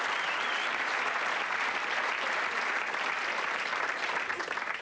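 Audience applauding, a steady dense clapping that eases off slightly near the end.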